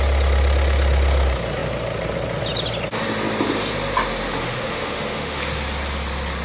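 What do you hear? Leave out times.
Ferguson TEF-20's diesel engine running at a steady idle.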